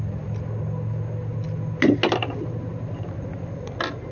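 A quick cluster of sharp clicks about two seconds in and a single click near the end, typical of hands working a pistol and its gear, over a low steady hum. These are not shots.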